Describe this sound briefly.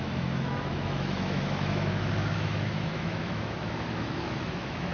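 Busy city street traffic: motorbike and car engines running close by in a steady din.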